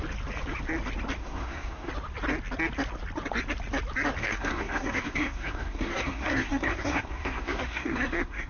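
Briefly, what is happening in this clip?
A flock of ducks quacking continuously, with many calls overlapping.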